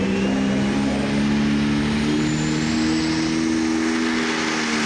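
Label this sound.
tractor engine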